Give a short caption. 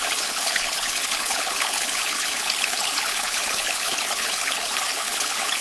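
Steady trickling and splashing of circulating aquarium water, with faint clicks scattered through it.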